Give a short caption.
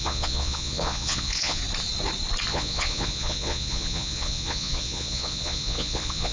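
Soft eating sounds from a person eating a rice-and-fish meal by hand: scattered chewing and mouth clicks.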